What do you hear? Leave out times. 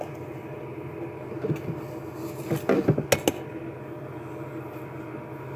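Handling noise: a few light knocks and taps as a plastic tub is set on the table and a ceramic tile is placed on its lid.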